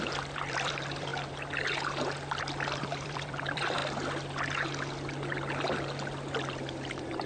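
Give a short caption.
Water splashing, dripping and lapping against a kayak's hull in small irregular bursts, over a steady low hum.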